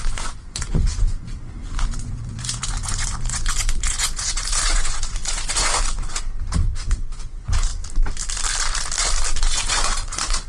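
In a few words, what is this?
foil wrapper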